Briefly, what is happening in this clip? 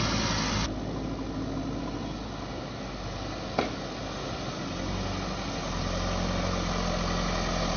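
JCB 3DX backhoe loader's diesel engine running steadily as the machine drives with a loaded front bucket.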